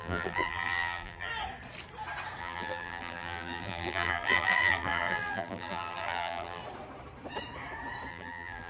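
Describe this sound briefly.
Game-fowl roosters crowing again and again, about six crows spread out with short gaps between them.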